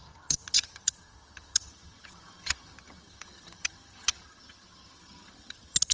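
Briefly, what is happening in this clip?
Hand-cranked steel banding tool tightening a stainless steel strap around a concrete post, its ratchet clicking as the handle is worked.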